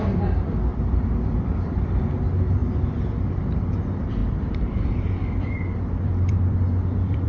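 A steady low mechanical rumble, like a motor running, that comes in suddenly at the start, with a few faint clicks over it.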